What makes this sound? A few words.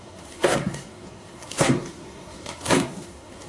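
knife chopping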